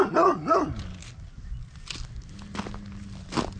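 Dog barking three times in quick succession, followed by a few footsteps.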